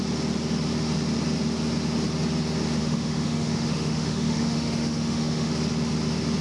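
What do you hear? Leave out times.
A single-engine propeller light aircraft's piston engine and propeller droning steadily, heard from inside the cabin.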